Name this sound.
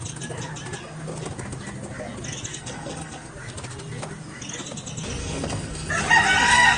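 rooster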